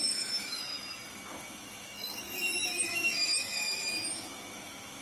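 A 651 series limited express electric train squealing shrilly from its wheels and brakes as it comes to a halt at the platform. The squeal comes in two spells, the second louder, and dies out about four seconds in, leaving a steady low hum.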